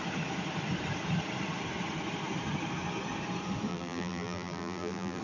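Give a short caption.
Diesel engine running steadily, a continuous hum of fixed pitch.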